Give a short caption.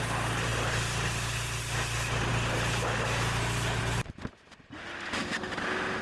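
Pressure washer jetting water onto brick planter walls and patio paving.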